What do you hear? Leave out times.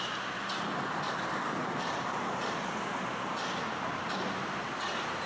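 Steady road traffic noise.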